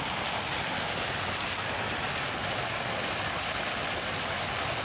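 Steady rushing noise of running water, even and unbroken.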